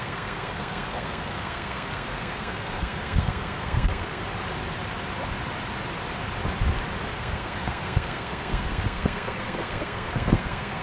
E Randoplh, Chicago, IL, USA - Plaza Level
Using a zoom recoding device, the sound of the sunken plaza water fountain
9 June, 11:51